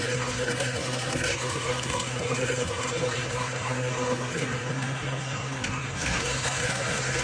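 Staples office paper shredder running, its motor humming steadily while sheets of paper are pulled in and cut. The shredding gets a little louder and harsher near the end as another sheet goes in.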